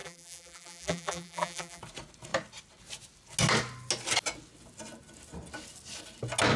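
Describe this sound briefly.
Rusty sheet-steel parts of a hurricane oil lamp being taken apart by hand: irregular clinks, knocks and short scrapes of metal.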